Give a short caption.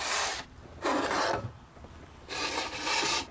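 Rustling and rubbing from setting a table.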